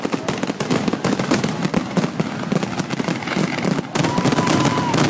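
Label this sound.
fireworks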